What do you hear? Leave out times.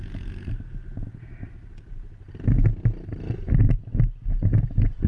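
Dirt bike engine running at low speed, heard from the rider's helmet.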